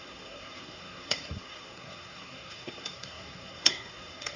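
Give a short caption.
Metal spoon and fork clinking against plates and dishes now and then, about a dozen sharp clicks at uneven intervals over a quiet room.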